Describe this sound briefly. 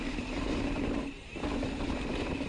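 Mountain bike rolling down a leaf-covered dirt trail: tyres running through dry leaves, wind on the camera, and the bike knocking and rattling over bumps. A steady buzzing hum runs under it, typical of an Industry Nine rear hub freewheeling while the rider coasts.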